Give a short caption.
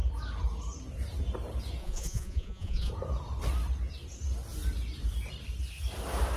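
Outdoor ambience with birds chirping on and off over a steady low rumble, and a few short sharp knocks late on while an elephant feeds from a plastic bucket.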